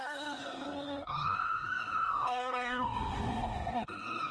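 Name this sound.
siren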